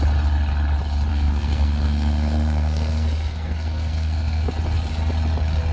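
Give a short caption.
Vehicle driving along a snowy road: a steady, loud low engine and road rumble.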